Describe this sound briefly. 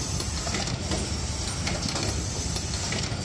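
Paper tray (octagonal box) forming machine running: a steady mechanical clatter of many small clicks over a low hum and a hiss.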